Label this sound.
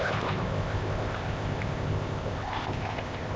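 ocean waves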